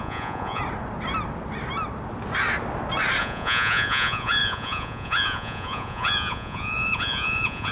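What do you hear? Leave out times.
Seagulls calling again and again with short, pitch-bending cries, mixed with bursts of harsher crow caws.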